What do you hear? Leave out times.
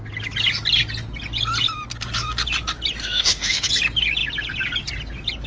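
Budgerigars chattering and warbling: an unbroken stream of rapid chirps, twitters and squawks.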